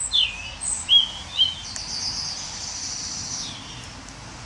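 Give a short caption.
Small birds chirping in short, high, quick notes.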